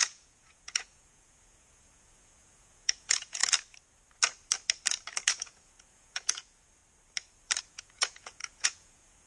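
An irregular series of sharp clicks and ticks, some singly and some in quick clusters, over a faint steady background.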